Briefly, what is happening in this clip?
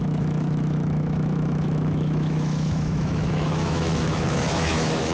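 Motorcycle engine droning at a steady speed on the road.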